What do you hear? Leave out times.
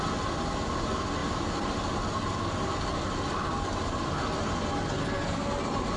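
RMT S-Smart CS 12-13 automatic column bandsaw cutting through a 4-inch round bar of 304 stainless steel with flood coolant on: a steady machine noise of the blade running through the cut, with a few faint steady tones.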